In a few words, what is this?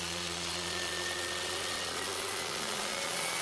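scooter engine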